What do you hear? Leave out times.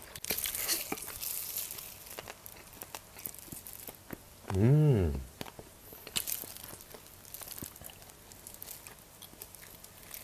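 Close-miked crunching and chewing of crispy fried chicken: irregular crackly bites and chews.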